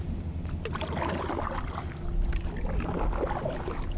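Kayak paddle strokes: the paddle dipping in and pulling through the water, with light splashes, drips and small knocks. A steady low hum runs underneath.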